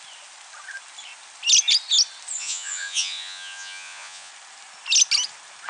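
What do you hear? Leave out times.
Budgerigars chirping and chattering: short, bright calls that come in quick clusters all through, from more than one bird.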